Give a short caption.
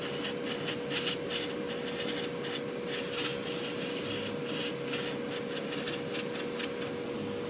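Airbrush hissing as it sprays paint, the hiss cutting out briefly a few times as the trigger is let off, over the steady hum of a motor.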